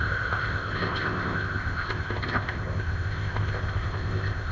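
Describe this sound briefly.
Motorcycle engine running steadily at a slow riding pace over a rocky dirt track.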